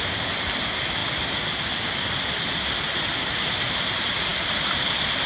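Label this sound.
creek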